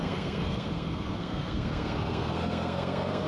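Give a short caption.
Aprilia RS4 125 125cc engine running under way, with wind buffeting the helmet-mounted microphone.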